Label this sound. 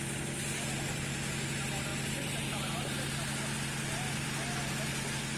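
engine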